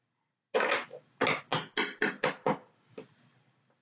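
A tarot card deck being knocked: two softer strokes, then six quick sharp knocks at about four a second, and one faint knock near the end.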